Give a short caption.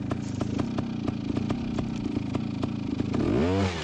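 Beta trials motorcycle engine idling steadily with an even, regular ticking.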